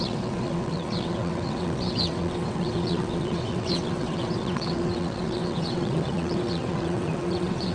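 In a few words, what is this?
bird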